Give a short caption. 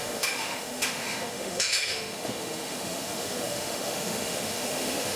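Magaz (goat brain) in tomato-onion gravy sizzling on a large iron tawa.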